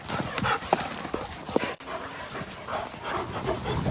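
Dogs playing in deep powder snow: irregular scuffling and crunching of snow.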